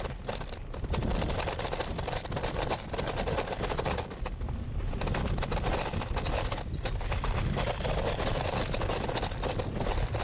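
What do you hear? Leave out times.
Wind buffeting the microphone while riding a bicycle, a loud, steady low rumble broken by frequent short knocks and rattles from the bike over the ground.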